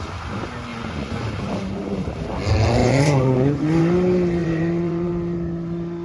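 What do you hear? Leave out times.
Off-road rally car engine at speed over a rough, noisy background.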